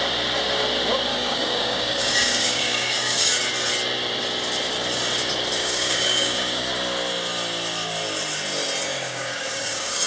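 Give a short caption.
A homemade sawmill run directly off solar panels.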